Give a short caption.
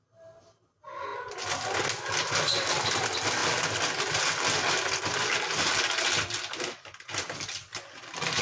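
Dry penne pasta rattling and clattering as it is shaken out of a plastic bag into a steel pot of water.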